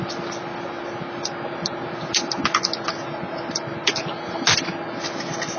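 Scattered light clicks and taps, irregular, with the sharpest one about three-quarters of the way in, over a faint steady hum.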